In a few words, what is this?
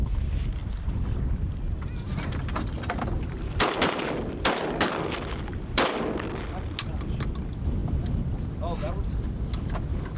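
shotgun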